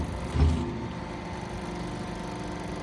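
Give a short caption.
Hydraulic sawdust briquette press running with a steady hum from its hydraulic power unit.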